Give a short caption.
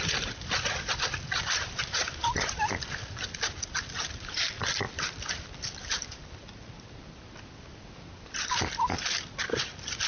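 Raccoons scuffling over rocks and dry leaf litter: a dense run of scratchy crackles.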